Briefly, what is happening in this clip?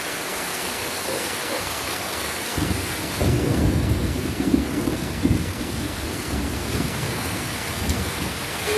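Heavy rain pouring steadily onto leaves and a wet concrete yard.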